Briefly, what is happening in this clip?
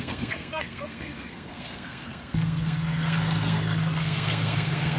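Wind and water washing against shoreline rocks.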